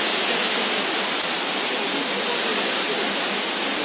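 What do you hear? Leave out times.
Steady, even rush of falling water from a waterfall and its rocky stream.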